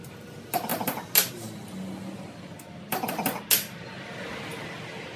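Metal clinks and taps in two short clusters, about half a second in and again about three seconds in, from metal parts or tools being handled during heat-guard fabrication.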